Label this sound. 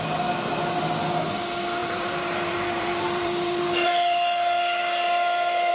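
CNC router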